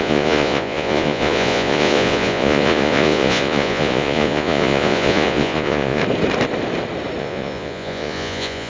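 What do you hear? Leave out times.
Wind rushing over the microphone of a camera on a moving bicycle, mixed with road and traffic noise from riding at speed downhill.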